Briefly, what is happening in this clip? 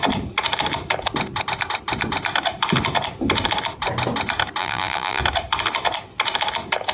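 Rapid typing on a computer keyboard, a dense run of key clicks in five spells.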